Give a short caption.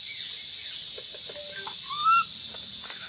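Steady high-pitched drone of insects.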